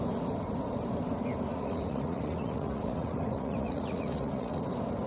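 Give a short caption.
Outdoor ambience.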